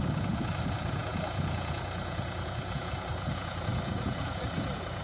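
New Holland 3230 TX tractor's three-cylinder diesel engine idling steadily.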